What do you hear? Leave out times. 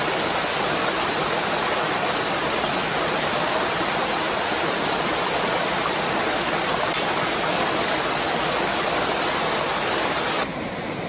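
Small mountain stream rushing steadily over rocky cascades and little waterfalls.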